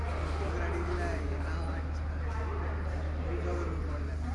Bangalore, BANGALORE CY JN railway station, prayer snack & chai
India, Karnataka, Bangalore, railway station, train